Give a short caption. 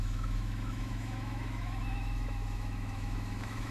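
Can-Am ATV engine running while riding a rough trail.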